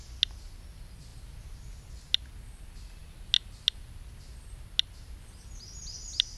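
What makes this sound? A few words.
Geiger counter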